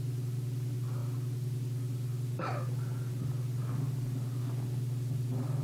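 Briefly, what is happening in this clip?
A steady low hum.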